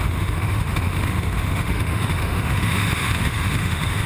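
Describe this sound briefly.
Freefall wind rushing over a body-mounted camera's microphone, a steady loud roar with no let-up.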